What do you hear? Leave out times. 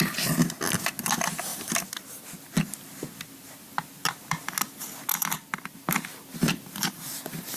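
Irregular clicks, taps and scrapes of hard plastic from hands handling and working at a Trackmaster Thomas toy engine, in uneven clusters with quieter gaps.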